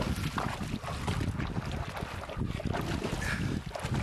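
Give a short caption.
Water splashing and sloshing as a person wades through knee- to shin-deep lake water with a dog moving alongside.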